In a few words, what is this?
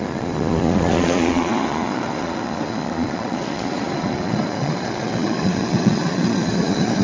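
tram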